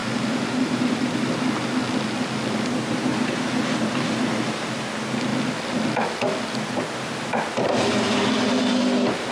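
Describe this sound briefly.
Epson Stylus S22 inkjet printer running its power-on initialisation.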